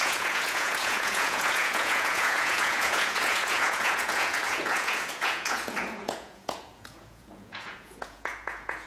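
Audience applauding: dense clapping for about six seconds, then thinning out to a few scattered hand claps.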